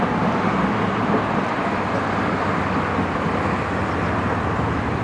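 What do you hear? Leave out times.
Distant class 38 (Prussian P8) steam locomotive hauling a train, heard as a steady rumble and hiss without distinct exhaust beats.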